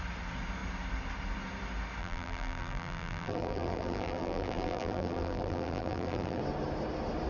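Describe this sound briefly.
Hot steel cleaver blade being oil-quenched.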